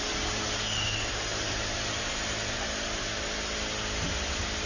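Steady whir of an electric motor-driven machine running without a break: an even rushing noise with a low hum underneath.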